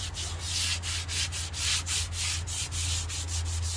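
Hand sanding with 320-grit sandpaper on a white lacquer-painted wooden dresser: quick back-and-forth rubbing strokes, a light scuff-sand to knock down rough spots between coats.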